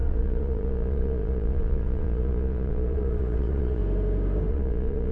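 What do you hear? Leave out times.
Skid steer engine running steadily under working load, heard from inside the cab, with a steady whine that dips and rises in pitch now and then as the bucket works.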